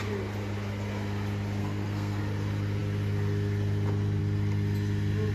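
A stainless steel bulk milk cooling tank's machinery running with a steady electric hum.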